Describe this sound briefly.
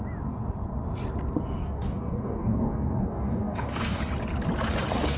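Water sloshing and splashing beside a small fishing boat over a low, steady rumble.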